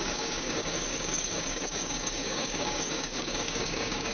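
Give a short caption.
Large lathe running steadily, its chuck and gearing turning while the cutting tool turns down the bearing seat on a steel crusher shaft, with a steady high whine over the machine noise.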